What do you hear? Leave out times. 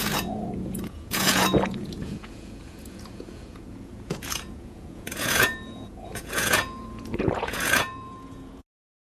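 Close-up crunching and chewing, as of someone eating something crisp.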